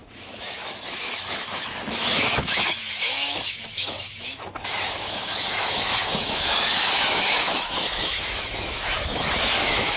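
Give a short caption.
Arrma Talion 6S brushless RC truck driven hard over hard-packed dirt.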